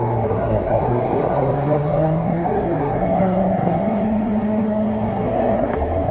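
GAZ-66 army truck's engine pulling through a deep mud-and-water pit, its pitch climbing slowly and steadily under load, then dropping back near the end. Crowd voices in the background.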